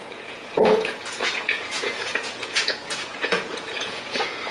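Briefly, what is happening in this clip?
Close-miked eating sounds: a fork clicking and scraping on a plate while food is picked up and chewed, with small sharp ticks coming thick and fast.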